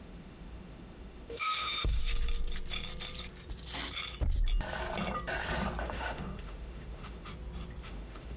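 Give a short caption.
Water poured into a pot of rice and corn kernels, with a few knocks and clinks of the pot and its lid.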